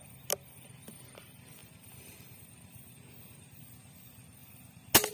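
An air rifle shot: one loud sharp crack about five seconds in, with a short ringing tone and a quick fade. Two fainter sharp clicks come near the start.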